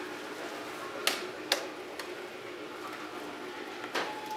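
Three sharp clicks over a steady hall murmur, the first two close together and the third a few seconds later. Just after the third click a faint steady whine begins and holds.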